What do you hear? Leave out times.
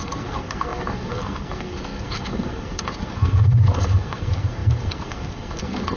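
Hand-stitching leather: thread drawn through the stitching holes and needles handled, a faint scratchy rustle with small clicks and a few soft thumps of hands on the leather.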